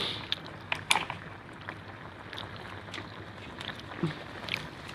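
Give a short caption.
Vegetables sizzling faintly in a steel kadai over a wood fire, with scattered sharp clicks and knocks and a few short hisses.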